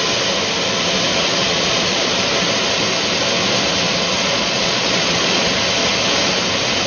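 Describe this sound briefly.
Gas turbine running steadily with a loud, even rush and a constant high whine.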